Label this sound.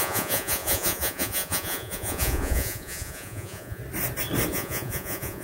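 pencil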